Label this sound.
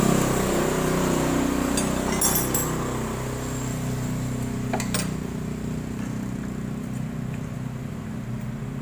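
hand tools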